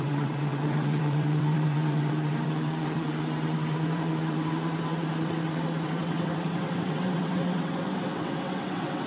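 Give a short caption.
Bosch WFF2000 washing machine spinning up on its final spin, the drum motor's whine rising steadily in pitch as it climbs toward 1000 rpm.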